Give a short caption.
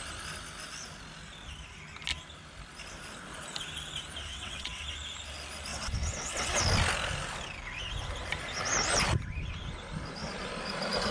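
The electric motor and drivetrain of a Schumacher Top Cat 2WD RC buggy whining up and down as it accelerates, brakes and turns on grass, the pitch rising and falling with each burst of throttle.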